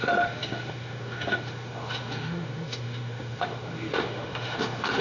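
Scattered, irregular metallic clicks and clinks of hand tools and fasteners being worked on the underside of a car at the transmission bellhousing, over a low steady hum. The sharpest clicks come between about three and a half and five seconds in.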